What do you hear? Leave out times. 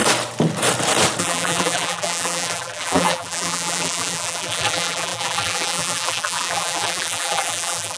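Packaging being handled, crinkling and tearing in a long run of irregular sharp rustles.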